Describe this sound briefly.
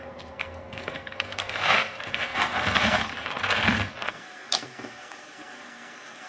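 Foil snack bag crinkling while crisp corn chips rustle and crunch as they are tipped out and crushed by hand.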